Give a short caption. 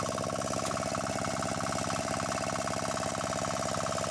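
Landmaster hand tractor's engine running steadily in a flooded, muddy rice paddy.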